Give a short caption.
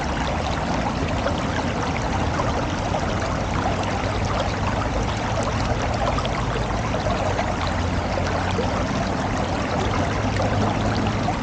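Steady rush of flowing water.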